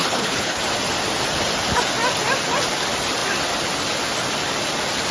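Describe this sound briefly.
Heavy rain pouring down: a steady, dense hiss.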